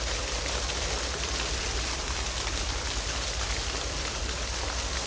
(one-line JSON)
{"title": "aspen tree, Vyzuonos, Lithuania", "date": "2019-09-23 16:10:00", "description": "small microphones in the branches of shivering aspen tree", "latitude": "55.58", "longitude": "25.47", "altitude": "111", "timezone": "Europe/Vilnius"}